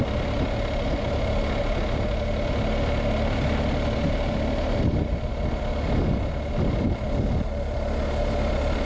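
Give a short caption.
BMW R1250GS Adventure's boxer-twin engine running steadily at cruising speed, mixed with wind and road noise from riding.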